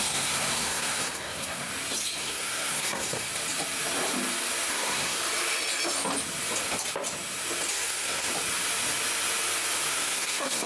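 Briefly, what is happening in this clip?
Automated pneumatic assembly machine with a vibratory bowl feeder running: a steady hiss and machine hum, with sharp clicks and knocks at irregular intervals from the cylinders and parts-handling.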